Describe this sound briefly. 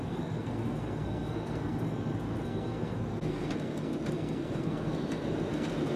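Fire apparatus engines and pumps running steadily at a structure fire, a loud continuous mechanical din.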